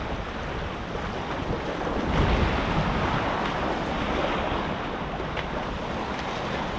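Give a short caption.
Wind buffeting the microphone over small waves washing onto a rocky shoreline: a steady rushing noise with a heavy low rumble.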